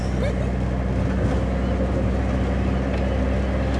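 Taxi cab engine and road noise heard from inside the cab: a steady low hum.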